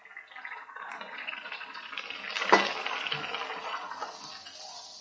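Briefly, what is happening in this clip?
Farsi puris frying in hot oil in a kadhai.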